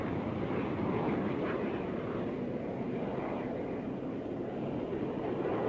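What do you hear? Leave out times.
Saturn rocket lifting off, its engines giving a heavy rushing roar.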